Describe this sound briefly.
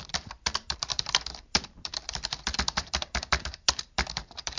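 Fast typing on a computer keyboard: a quick, steady run of keystroke clicks with short pauses now and then.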